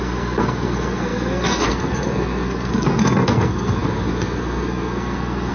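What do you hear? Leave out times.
Labrie Expert garbage truck idling with a few sharp clanks.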